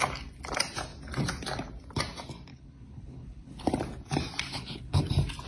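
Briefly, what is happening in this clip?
Dog chewing and biting raw meat.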